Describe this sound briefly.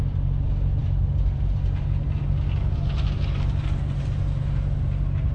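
Steady low drone of a MAN TGX 18.470 truck's straight-six diesel engine and road noise inside the cab while driving at a steady pace. A few short hisses sound over it.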